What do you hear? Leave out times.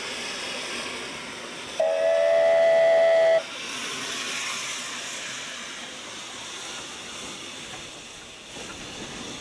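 NGG16 Garratt No. 87, a narrow-gauge South African Railways steam locomotive, passing with a steady hiss of steam.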